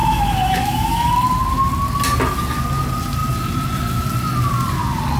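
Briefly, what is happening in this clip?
A siren wailing.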